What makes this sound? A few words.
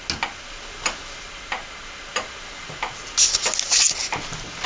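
wall clock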